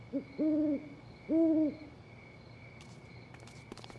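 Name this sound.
owl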